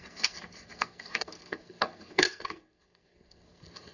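Scattered light metal clicks and clinks as the loosened muffler is worked off a 5 hp Briggs & Stratton engine by hand, the sharpest clink about two and a half seconds in.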